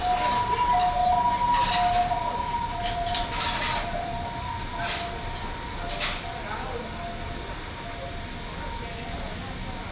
嘉義第一名火雞肉飯, 前金區Kaohsiung City - Turkey rice restaurant
Turkey rice restaurant, Traffic sound, birds sound
Binaural recordings, Sony PCM D100+ Soundman OKM II